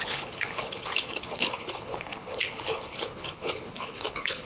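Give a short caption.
A person chewing and biting crunchy food, with many short sharp clicks of chopsticks and a spoon against bowls and dishes scattered throughout.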